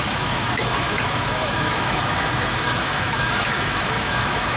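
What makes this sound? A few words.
motor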